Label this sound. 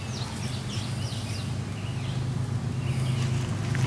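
blowing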